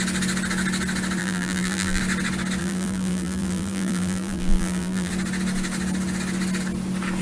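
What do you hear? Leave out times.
Pencil shading on paper: soft, faint scratching of the lead rubbed back and forth, coming and going, over a steady low hum.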